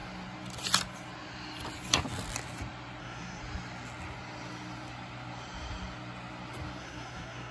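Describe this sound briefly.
Paper inserts and a plastic Blu-ray case being handled.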